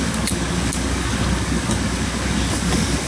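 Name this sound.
tweezers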